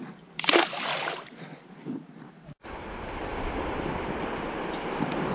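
A few scattered short handling noises, the loudest about half a second in. After an abrupt cut, a steady wash of water sloshing with wind noise.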